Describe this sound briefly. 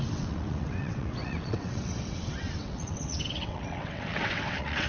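Forest birds chirping: many short, high calls scattered throughout over a low, steady background hiss.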